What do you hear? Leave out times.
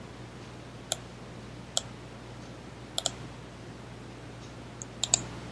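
Computer mouse clicking.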